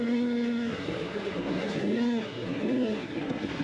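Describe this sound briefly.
Dirt bike engine heard from on board the bike, revving up and down over and over as the throttle opens and closes, with short drops in loudness between pulls.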